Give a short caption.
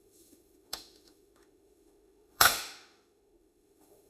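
Opening panels of a 1:18 die-cast model car snapping shut.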